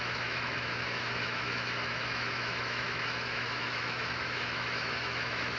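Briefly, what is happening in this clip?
A steady, unchanging mechanical hum over an even hiss, with no breaks or changes.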